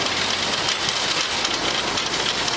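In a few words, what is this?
railway motor car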